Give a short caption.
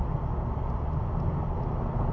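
A car on the move: a steady low rumble of engine and tyres on the road.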